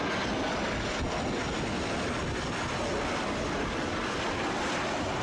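Twin-engine jet airliner landing: a loud, steady rush of jet engine noise and air, with a faint high whine above it.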